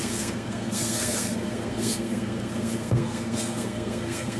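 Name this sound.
hand mixing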